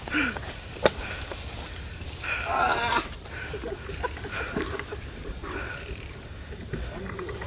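Mountain bike riding over a dirt forest trail: a steady low rumble of tyres and bike rattle, with a sharp knock about half a second in. Brief voices call out near the start and again around two and a half seconds in.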